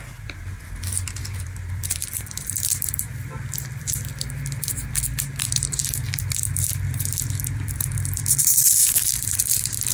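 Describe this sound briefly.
Lollipop's plastic wrapper being crinkled and torn off by hand. It makes a run of small crackles.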